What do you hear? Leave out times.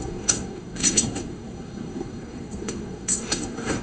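Eating ramen noodles with a metal fork from a glass bowl: a scatter of short slurps and mouth sounds as noodles are sucked up, with light clinks of the fork against the glass bowl.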